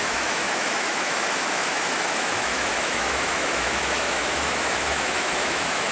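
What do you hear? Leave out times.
Rushing white water of river rapids: a steady, unbroken wash of water noise.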